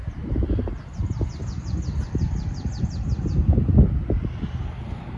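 Wind buffeting the microphone in an uneven low rumble, while a bird sings a rapid series of about a dozen short, high, downward-sliding notes, about five a second, from about a second in until just past the middle.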